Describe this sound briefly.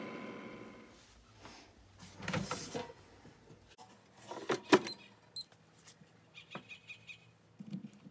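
Workshop handling sounds: a string of sharp knocks, clicks and clinks as metal gearbox parts, tools and wooden blocks are set down and worked on a bench.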